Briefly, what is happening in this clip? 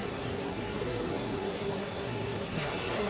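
Saw-blade paper tube cutting machine running: a steady machine noise with a constant hum-like tone.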